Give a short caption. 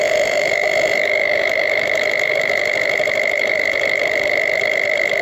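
Steady electric whine from a quadcopter resting on the ground, two held tones, one high and one lower, that do not change.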